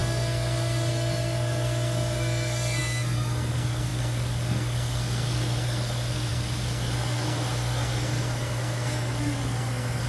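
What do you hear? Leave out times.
CNC router cutting a wooden sheet, its spindle running and dust extraction drawing through a brush dust shoe. It gives a steady loud machine hum with continuous cutting noise.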